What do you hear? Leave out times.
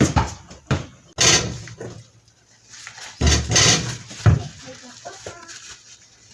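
Irregular clicks, knocks and rustling from hands working at a car's oil-pan drain bolt under the car.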